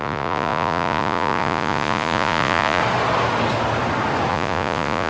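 Steady traffic noise, a wordless rush that swells a little toward the middle and eases off.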